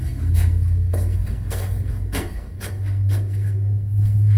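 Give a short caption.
An interior door being opened by hand.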